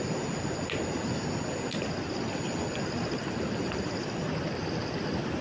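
Insects chirring faintly in a high, fast-pulsing trill, with a thin high whine that stops about two-thirds of the way through. Two sharp clicks sound about a half and one and a half seconds in.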